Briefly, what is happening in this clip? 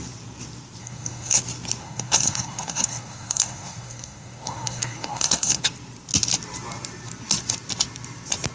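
A plastic label being torn and peeled off a juice bottle by hand, crinkling in bursts with scattered clicks from handling the bottle.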